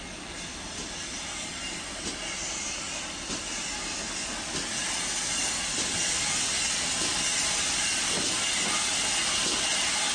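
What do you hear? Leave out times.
GWR Manor class 4-6-0 steam locomotive No. 7802 'Bradley Manor' running in alongside, its steam hiss growing steadily louder as it nears.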